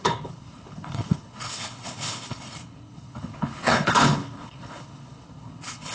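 Kitchen handling sounds: light scraping and clinks, then two sharp knocks close together about four seconds in.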